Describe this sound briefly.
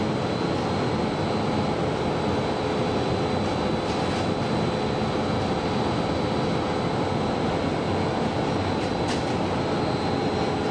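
Nonwoven needle-punching machine running at speed: a continuous dense mechanical clatter with a steady pitched hum underneath.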